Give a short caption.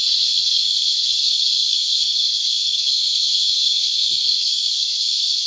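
Cicadas singing: a loud, steady, high-pitched whine that holds without a break.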